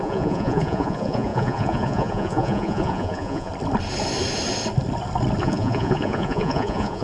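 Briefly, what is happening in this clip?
Scuba diver breathing underwater: a constant churning of water and exhaust bubbles, with four short hissing breaths drawn through the regulator.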